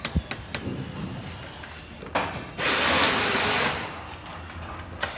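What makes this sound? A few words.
cordless drill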